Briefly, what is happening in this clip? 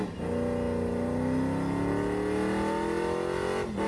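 Pickup truck engine revving hard during a burnout, rising in long climbs with several sharp drops in revs.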